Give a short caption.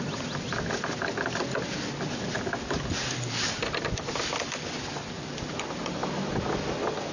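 Hand screwdriver working the screws out of an RV entry-door lock: a run of small metallic clicks and scrapes, scattered irregularly.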